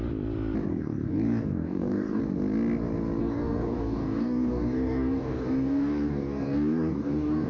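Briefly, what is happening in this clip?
Dirt bike engine running hard while riding, its pitch rising and falling again and again as the throttle is worked and gears change.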